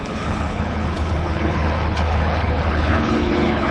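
Steady low rumble of motor-vehicle noise under an even background hiss.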